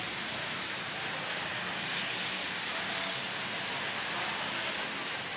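Steady, even roar of the fire under a giant cauldron of beef broth, with street traffic noise mixed in.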